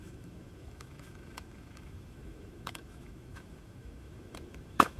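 Eggs being handled and set into a wicker basket: a few light clicks and taps, then one sharp, loud click near the end.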